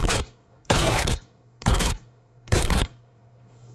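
Car crash recorded from inside the cabin: a loud continuous crash noise stops about half a second in. Three loud impacts follow, each about half a second long and about a second apart, as the car tumbles.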